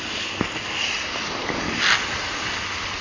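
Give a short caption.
Rigid inflatable boat under way at speed: rushing water and wind on the microphone.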